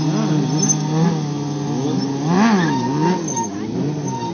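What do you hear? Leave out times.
Stunt motorcycle engines revving, the pitch climbing and dropping in repeated blips.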